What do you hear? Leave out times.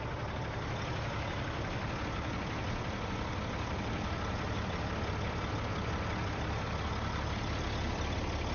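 Diesel engine of a 2004 Mack CL733 heavy truck idling steadily, heard close at the open engine bay.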